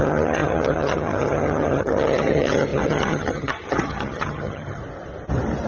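Skateboard wheels rolling over concrete, with several sharp clacks of the board's tail and deck striking the ground during tricks. The rolling sound is strongest in the first few seconds and fades toward the middle.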